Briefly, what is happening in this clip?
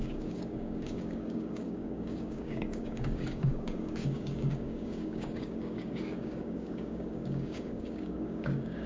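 Handling of board-game cards and pieces on a tabletop: scattered soft taps and rustles.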